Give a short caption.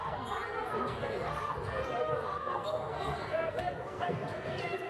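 Basketball dribbled on a hardwood gym floor during play, under steady crowd chatter that echoes in the gym.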